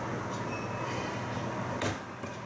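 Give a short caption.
Film trailer soundtrack playing quietly from computer speakers: a noisy rumble that slowly fades.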